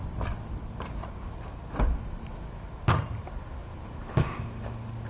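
Basketball thudding in play, about six sharp hits at irregular spacing, over steady wind noise on the microphone.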